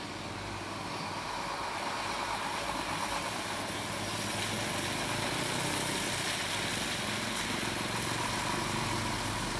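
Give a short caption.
Heavy log-laden trucks driving past on a dirt road, with a diesel engine running and tyre noise. The sound grows louder as a truck passes close.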